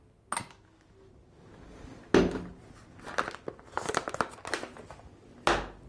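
Paper coffee-bean bag rustling and crinkling as it is handled and folded, mixed with a few sharp knocks of items set down on the counter, the loudest about two seconds in and near the end.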